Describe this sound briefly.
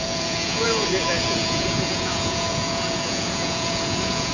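Optare Versa single-deck bus's diesel engine idling.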